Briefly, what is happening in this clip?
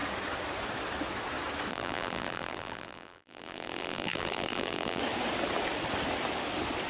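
Small rocky mountain creek running steadily over stones.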